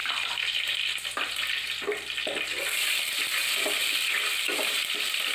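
Green chillies sizzling in hot oil in a pot, with a steady hiss. A wooden spatula stirring them scrapes and taps against the pot many times.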